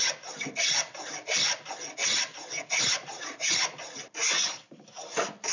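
Wooden moving fillister plane cutting a rabbet along a board edge in short, even strokes, about three every two seconds: each push a rasping hiss of the iron slicing off a curled shaving.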